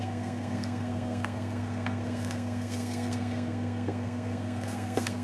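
A steady low electrical hum, with faint soft squishing and a few light clicks as the fell, the thin skin over the fat of a rack of lamb, is pulled away with a cloth.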